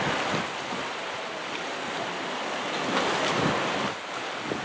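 Small sea waves washing onto the beach and around the rocks at the water's edge, swelling near the start and again about three seconds in, with wind gusting on the microphone.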